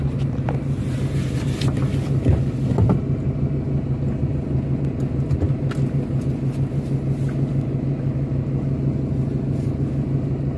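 Idling vehicle engine, a steady low hum heard from inside the cab. Two short knocks come about two and a half and three seconds in; the second is the loudest sound.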